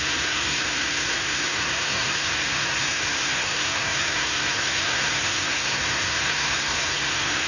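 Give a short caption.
Sawmill band saw running and cutting lengthwise through a huge Japanese cedar (sugi) log: a loud, steady mechanical rush.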